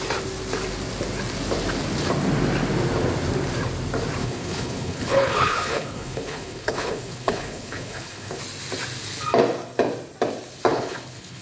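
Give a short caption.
Egg fried rice sizzling in a frying pan while a metal slotted turner stirs and scrapes it, with several spells of quick knocks and scrapes of the utensil against the pan.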